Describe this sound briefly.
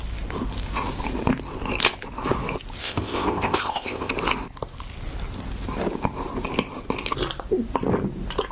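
Close-miked chewing and wet mouth sounds of a person eating soft tiramisu cake by the spoonful, a steady run of many small irregular smacks and clicks.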